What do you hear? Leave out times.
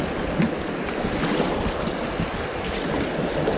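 Fast river water rushing and splashing around a kayak running a riffle.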